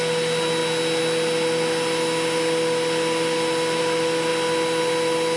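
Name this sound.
thickness planer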